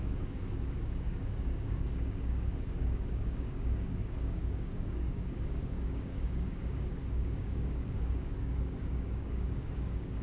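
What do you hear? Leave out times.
Steady low rumble of a vessel's engine running, with several steady low hums in it.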